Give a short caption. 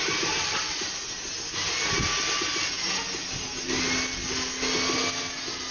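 Angle grinder with a cut-off disc cutting through metal tubing: a steady, harsh grinding hiss whose whine dips and recovers in pitch a few times.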